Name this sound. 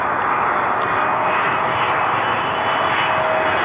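jet airliner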